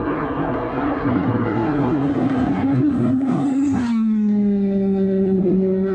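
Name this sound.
race car engine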